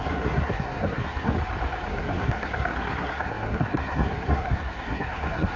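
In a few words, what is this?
truck engine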